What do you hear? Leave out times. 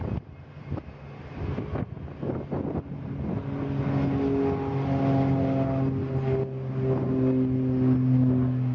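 Airbus A319 jet engines running at low thrust as the airliner rolls slowly on the runway.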